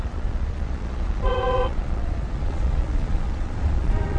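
Street traffic with a steady low rumble of car engines and car horns honking: a short blast about one and a half seconds in and another starting near the end.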